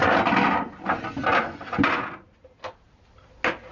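A black plastic seat cowl being handled and fitted onto a tubular metal seat hoop: a couple of seconds of scraping, rubbing and knocking, then a few single sharp clicks.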